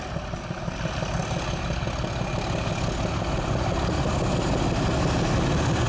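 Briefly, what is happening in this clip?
A pair of Class 37 diesel locomotives with English Electric V12 engines working hard ('thrash') as they pass at speed.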